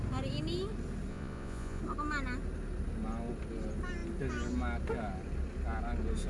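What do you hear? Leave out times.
Steady low rumble of a car's engine and road noise heard inside the cabin while driving, with voices speaking over it at intervals.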